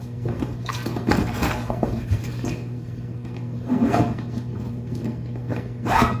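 Nylon soft-sided cooler bag rustling and scraping as it is handled with a fish inside, with a zipper pulled along it, loudest about halfway through and again near the end.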